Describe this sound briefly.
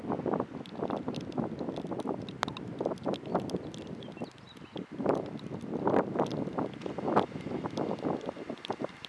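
A two-car diesel railcar running past on the track, mixed with strong gusts of wind buffeting the microphone.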